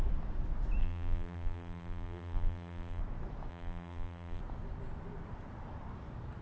Bird singing on a quiet street during the lockdown.
Golden Horseshoe, Ontario, Canada, 16 May 2020, 15:30